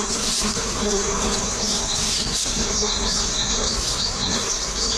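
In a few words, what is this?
insect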